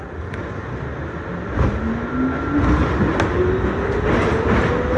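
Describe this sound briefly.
Inside an R62A subway car.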